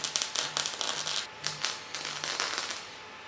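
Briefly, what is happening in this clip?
MIG welding on steel.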